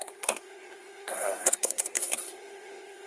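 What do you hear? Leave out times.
Computer keyboard keys clicking in short bursts of typing, over a steady low electrical hum.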